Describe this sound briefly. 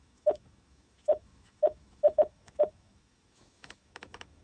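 TYT MD-9600 mobile radio running OpenGD77 firmware giving its key beeps as its buttons and controls are worked.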